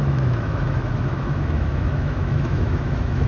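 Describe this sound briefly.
Steady low engine and road drone of a Saab 900 heard from inside its cabin while it drives on a rain-wet road.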